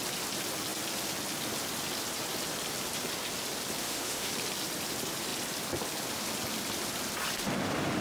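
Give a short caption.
Steady rush of fast water in a steep river gorge.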